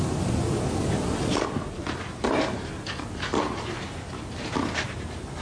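Tennis rally on a clay court: sharp racket strikes and ball bounces, about one a second.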